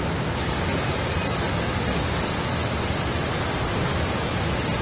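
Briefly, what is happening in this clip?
Waterfall running at high flow after heavy rain, its water cascading down steep rock slabs: a steady, unbroken hissing rush.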